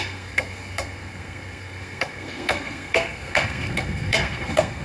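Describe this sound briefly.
Around twenty sharp, irregular taps and clicks of hard material on the marble relief tiles as they are adjusted and seated on the wall.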